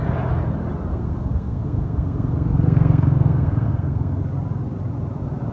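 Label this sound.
road traffic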